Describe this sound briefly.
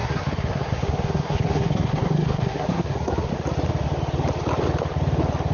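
A small engine running.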